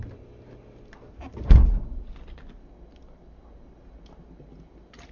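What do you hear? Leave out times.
A few separate knocks and thumps in a quiet room.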